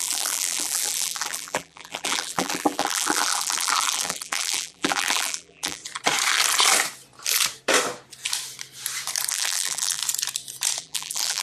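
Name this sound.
foil wrapper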